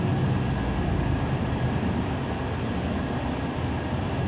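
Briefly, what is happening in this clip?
Heuliez GX 137 city bus running, a steady rumble of engine and road noise with a thin, steady high whine.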